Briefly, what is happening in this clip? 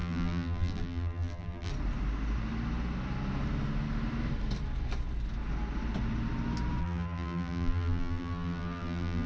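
John Deere 2650 tractor's diesel engine pulling on the road, heard from the cab.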